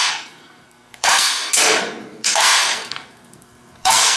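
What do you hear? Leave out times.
A .25 calibre semi-automatic air cannon firing shot after shot from its solenoid valve into a plastic toy truck. The shots are sharp cracks at irregular intervals.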